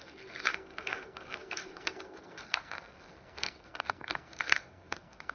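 Blue painter's tape being peeled off a painted plastic Nerf Recon part: a run of irregular crackles, snaps and tearing sounds.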